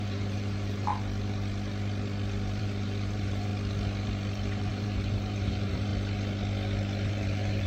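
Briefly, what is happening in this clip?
Steady hum of running aquarium equipment, with the soft fizz of air bubbles rising through the water.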